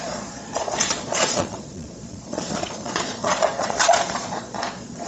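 A cardboard box being handled and turned over in the hands, with faint irregular scrapes and taps of fingers on the cardboard and a few sharper clicks about three and a half seconds in.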